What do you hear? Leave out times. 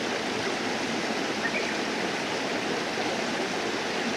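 A steady rushing, water-like noise carries on throughout.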